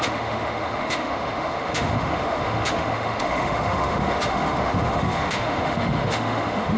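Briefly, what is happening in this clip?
Wheel loader's diesel engine running as the machine works.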